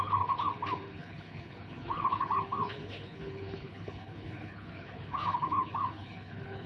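Zebra doves in breeding condition cooing: three short phrases of four or five quick, rolling notes, each under a second long, a couple of seconds apart.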